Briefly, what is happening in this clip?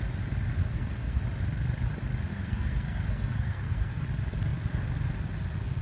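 Steady low rumble of wind buffeting the microphone, with a faint steady high hiss behind it.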